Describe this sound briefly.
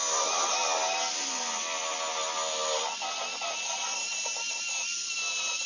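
Cordless drill spinning a foam polishing cone against a bare aluminum snowmobile tunnel, buffing out metal polish at speed.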